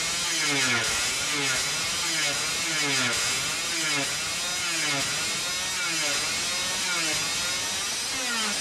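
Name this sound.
moped engine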